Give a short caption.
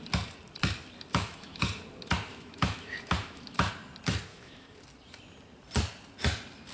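United Cutlery Black Ronin stainless-steel tomahawk chopping into the base of a tough sapling.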